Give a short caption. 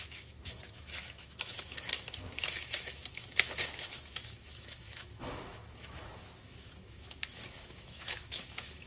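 Paper banknotes being counted by hand: an irregular, continuous run of crisp flicks and crinkles as bills are thumbed off a thick stack.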